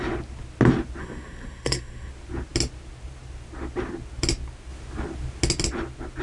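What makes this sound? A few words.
computer mouse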